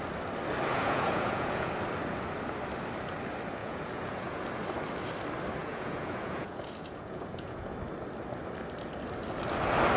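Explosive volcanic eruption throwing out ash and glowing lava: a continuous rumbling rush that swells about half a second in, eases in the middle and swells again near the end, with a few faint crackles.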